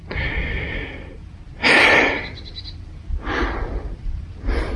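A man breathing audibly. There is a loud, sigh-like exhale about two seconds in, and softer breaths before and after it, about every second and a half.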